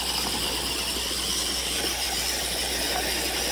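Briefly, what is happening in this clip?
RC buggy's motor and drivetrain whining steadily as it climbs a steep slope of loose dirt, with its tyres scrabbling and crunching on gravel.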